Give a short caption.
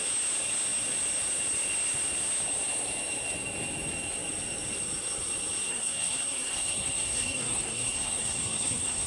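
Steady rushing noise with a constant high-pitched whine from a parked airliner's turbine machinery.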